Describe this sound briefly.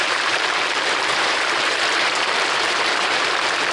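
Chicken wings deep-frying in a large wok of hot oil, a loud, steady sizzle.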